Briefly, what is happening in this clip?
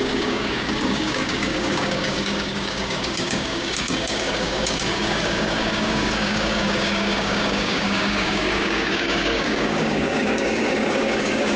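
N gauge model train running on the layout.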